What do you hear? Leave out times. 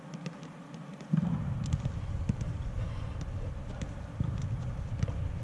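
Soccer balls being kicked and trapped on artificial turf, short light knocks scattered throughout.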